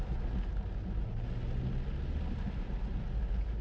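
Steady car-cabin noise while driving on a wet road in heavy rain: a low engine and tyre rumble with a faint hum, under the hiss of rain and spray on the car.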